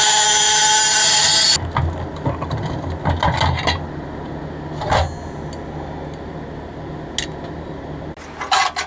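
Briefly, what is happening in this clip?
Hand-tool disassembly of a pressed-steel Tonka loader: scattered metal clicks, knocks and clinks as pliers work the axle ends and the wheels and steel parts are handled on the bench.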